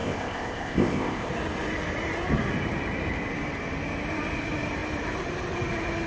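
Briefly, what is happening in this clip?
Autonomous floor-cleaning robot running as it cleans a stone floor.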